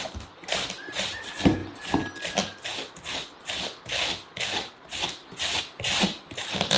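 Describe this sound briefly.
A large knife shredding a head of white cabbage on a wooden board.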